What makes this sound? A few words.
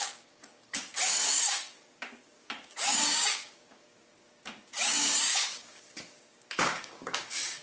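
drill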